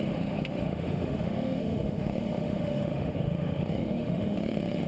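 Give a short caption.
Racing kart's small engine running steadily under racing load, loud and close, with only small rises and falls in pitch.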